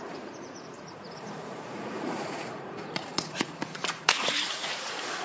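Skateboard wheels rolling on asphalt as a rider comes down the street and passes close by. There are several sharp clacks about two and a half to three and a half seconds in, then a louder rush of rolling noise.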